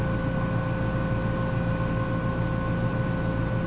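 Steady room ventilation running: an even hiss and low hum with a few constant tones held over it, no change throughout.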